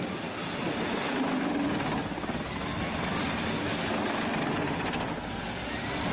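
Pezzolato truck-mounted wood chipper running under load as a log is fed in and chipped: a steady, loud drone of engine and cutter.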